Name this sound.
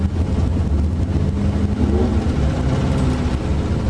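car engine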